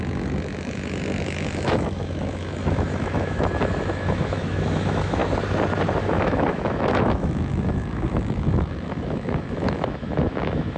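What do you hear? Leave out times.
Motorcycle engine running at a steady cruising speed while riding on the open road, with wind buffeting the microphone in gusts.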